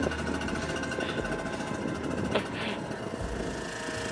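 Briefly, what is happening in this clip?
A small engine running steadily with a fast, even rattle. It is most likely the motor driving the fuel transfer from the boat alongside.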